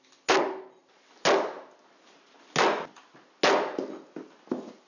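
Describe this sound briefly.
An axe chopping vegetables on a wooden chopping board: a dozen or more irregular, loud chopping strikes, each with a short ring.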